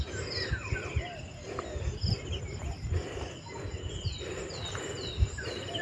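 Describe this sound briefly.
Birds calling in short, repeated downward-sweeping chirps and other whistled notes, over a faint steady high insect drone.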